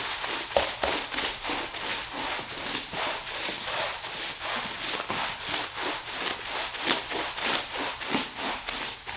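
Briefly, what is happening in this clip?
Long-handled scrub brushes working soapy shampoo into a wet rug: a steady stream of quick swishing, scratching bristle strokes.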